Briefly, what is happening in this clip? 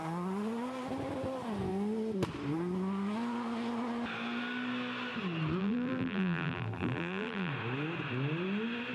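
Rally car engines revving hard up and down through a series of gear changes as the cars are driven through corners on a snowy stage.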